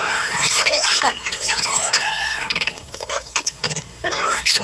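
Several monkeys calling at once: many short, overlapping squeals and chirps, with a few sharp clicks among them.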